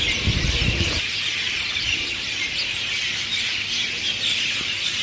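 Many birds chirping at once in a tree, a dense, unbroken twittering: a dawn chorus. A low rumble sits under it for the first second or so.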